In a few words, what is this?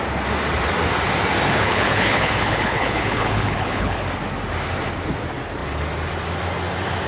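bulldozer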